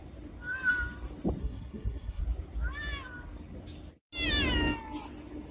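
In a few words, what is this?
cat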